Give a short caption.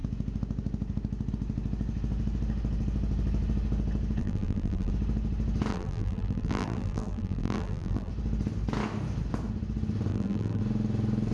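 Yamaha XT 660's single-cylinder four-stroke engine running through a newly fitted TRS aftermarket exhaust: it idles, is revved in a string of short, quick throttle blips.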